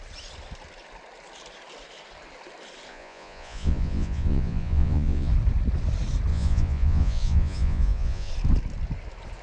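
A gust of wind buffets the microphone from about three and a half seconds in, a loud, uneven low rumble lasting about five seconds. Under it is the faint, steady rush of a shallow stream.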